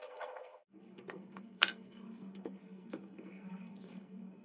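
Light clicks and taps of wooden parts knocking together as a hand-made wooden toy rifle is handled, with one sharper click about two seconds in, over a steady low hum. A hissing noise cuts off abruptly about a second in.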